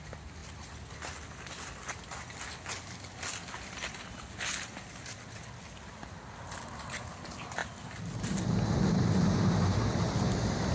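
Soft footsteps and rustling in grass and dry leaves as a person walks with leashed dogs, with scattered light clicks. About eight and a half seconds in, a loud, steady low-pitched noise sets in and covers them.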